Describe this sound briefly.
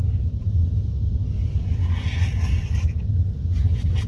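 Cardstock being handled and laid onto a card base.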